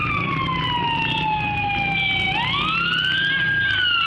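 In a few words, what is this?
siren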